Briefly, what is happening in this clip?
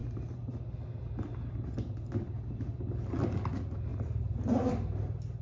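Scattered light clicks and knocks of small objects being handled, over a steady low hum.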